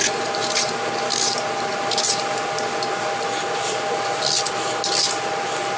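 Vegetable peeler shaving thin slices off a peeled ginger root: about six short scraping strokes at uneven intervals.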